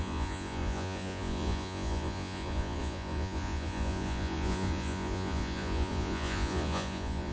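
Freight hopper cars of a rock train rolling past, a steady loud rumble of wheels on rail.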